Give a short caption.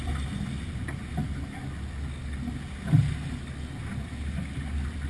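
Wind buffeting the microphone and water rushing along the hull of a sailing yacht under way.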